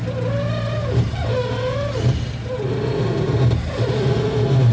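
A car's front suspension making a noise: a wavering tone that swells and fades about four times, over a steady low hum. The technician is tracing the noise to the left front, close to the lower ball joint.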